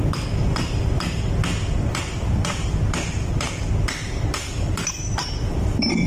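Copper-headed hammer striking the steel body of a main engine fuel valve, about a dozen sharp metallic taps at a steady two a second, knocking the inner parts loose. A short ringing metal clink near the end.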